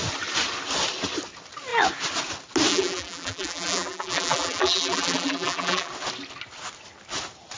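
An empty steel water heater tank being tipped up from lying on its side to standing upright. Feet shuffle and rustle through dry leaves, and the tank knocks and scrapes as it is moved. A brief falling squeal comes about two seconds in, and a held low drone runs through the middle.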